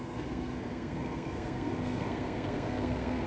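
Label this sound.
machine hum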